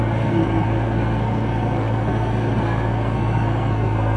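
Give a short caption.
Diesel engines of a Massey Ferguson 7250 DI tractor and a JCB backhoe loader running steadily.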